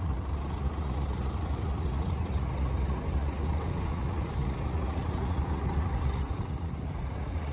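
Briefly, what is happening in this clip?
Large diesel bus engine running with a steady low rumble.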